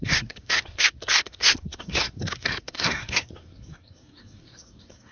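Soil scraped and scooped out of a small hole by hand, with a flip-flop and a stick, in quick strokes about three a second that stop about three and a half seconds in.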